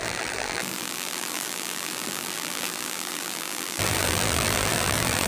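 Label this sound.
rushing water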